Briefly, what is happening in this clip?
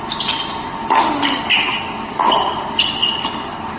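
Tennis rally on a hard court.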